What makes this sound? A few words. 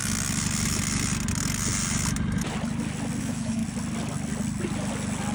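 boat motor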